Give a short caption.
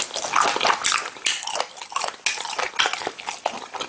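Close-miked eating of a kielbasa sausage: repeated biting and chewing with a dense run of wet smacking and clicking mouth sounds.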